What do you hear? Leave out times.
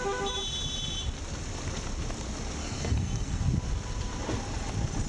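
Steady rumble and road noise of a car driving slowly over a rough, unpaved road strewn with landslide rubble, heard from inside the car.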